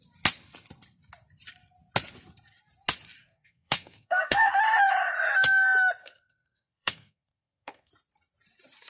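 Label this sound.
machete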